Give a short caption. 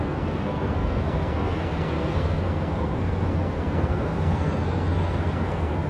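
Harbour ferry's engine running with a steady low drone, under a rush of wind on the microphone and water along the hull.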